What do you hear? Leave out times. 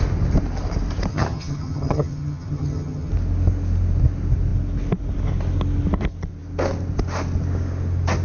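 A steady low engine-like hum under scattered sharp knocks and clanks, as corrugated steel grain-bin ring sections are handled.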